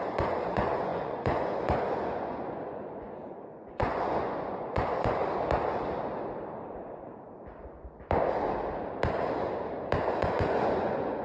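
Aerial fireworks going off in three volleys, each a string of sharp bangs followed by a long rolling echo that dies away over several seconds.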